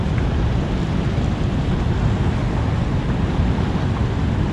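Steady rush of churning tailwater pouring out of the dam's spillway channel, an even roar of turbulent water.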